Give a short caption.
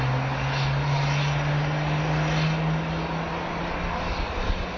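Airliner jet engines running with a steady loud noise on the apron.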